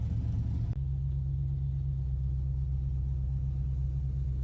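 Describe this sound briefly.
Cammed V8 engine of a 1972 Dodge Challenger running loud, a steady heavy rumble.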